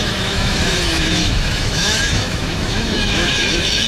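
Several distant motocross dirt bikes running around the track, their engines buzzing and rising and falling in pitch as the riders rev through the jumps and turns.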